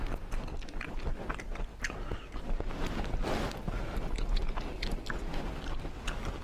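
Close-miked mouth sounds of raw sweet shrimp being eaten: wet chewing and lip smacks, with many short sharp clicks and a denser wet stretch about three and a half seconds in.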